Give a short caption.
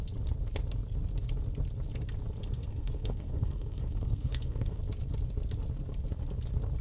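Fire burning, with a steady low rushing noise and frequent sharp crackles and pops.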